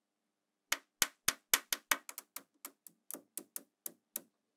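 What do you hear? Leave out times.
Small neodymium magnetic balls clicking and snapping together as pieces are pressed onto the maze, in sharp single clicks and quick runs of clicks.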